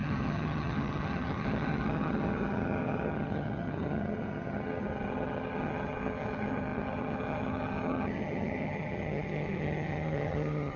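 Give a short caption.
Lohmann 18cc two-stroke diesel moped engine running steadily while the bike is ridden, a buzzing note with wind on the microphone.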